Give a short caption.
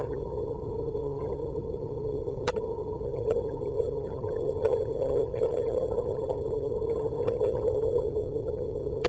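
Muffled underwater sound of a swimming pool picked up by a submerged camera.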